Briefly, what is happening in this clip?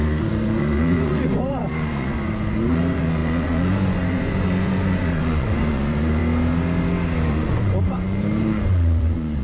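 Can-Am Maverick X3's turbocharged three-cylinder engine heard from the driver's seat, its speed rising and falling continually as the side-by-side is driven slowly along a muddy trail. A steady high whine runs along with it.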